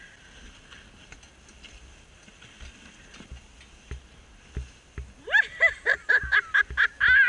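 Pony-drawn sled gliding over snow, faint apart from soft, irregular low thuds. About five and a half seconds in, a loud run of rapid high-pitched vocal yelps begins, about five a second.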